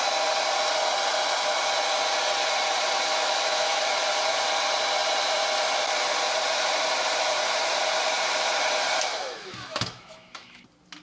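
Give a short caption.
Hand-held hair dryer blowing on a smartwatch.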